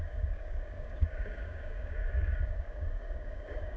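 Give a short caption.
Underwater ambience picked up by a submerged camera: a constant low rumble of water moving around the housing.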